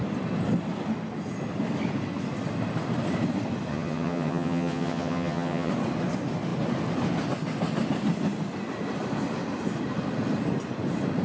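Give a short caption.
Florida East Coast intermodal freight train rolling past, its flatcars of trailers and containers making a steady rumble and clatter of steel wheels on the rails.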